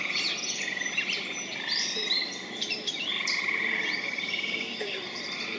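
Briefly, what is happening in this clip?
Spring frog chorus in a marsh, with spring peepers and gray treefrogs among the callers: many short, high peeps and chirps overlapping without a break.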